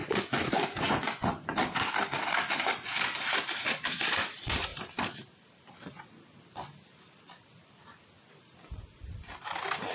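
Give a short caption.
Scissors snipping through thin printer paper, with the paper rustling as it is turned and handled.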